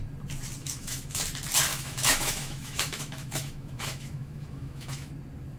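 Topps Chrome trading cards being slid and flipped through by hand, giving irregular soft clicks and rustles over a low steady hum.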